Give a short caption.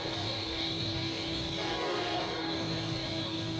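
Diesel freight locomotive's air horn blowing several blasts for a grade crossing as the train approaches.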